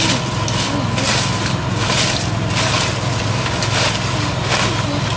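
Leaves and forest-floor litter rustling and crackling in short irregular bursts as wild mushrooms are picked by hand, over a steady low hum.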